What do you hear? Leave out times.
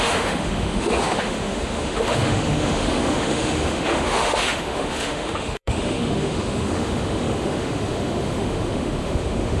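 Steady wash of ocean surf on a rocky shore, with wind on the microphone.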